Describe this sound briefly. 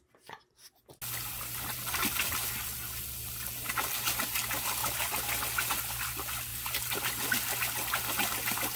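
Garden hose spray pouring into a plastic paddling pool while a Boston terrier splashes through the water and snaps at the jet: a dense, steady hiss full of splashes, with a steady low hum underneath.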